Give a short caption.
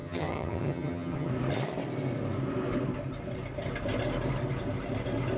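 1967 Ford Mustang's 302 V8 fires up and runs through freshly fitted Flowmaster 40 Series chambered mufflers, with a deep, steady exhaust note.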